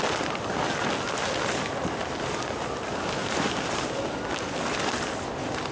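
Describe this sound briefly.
Tarp fabric rustling and crinkling as it is pushed up from underneath on a pole, mixed with shuffling on dry leaf litter and a few sharp ticks.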